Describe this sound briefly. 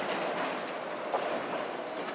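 Cars of a CN freight train rolling past at close range, a steady rumble with the wheels clacking over rail joints.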